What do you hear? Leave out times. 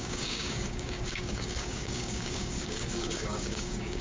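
Baseball trading cards being flipped through by hand, one card slid behind another, making a run of light, irregular flicks and clicks.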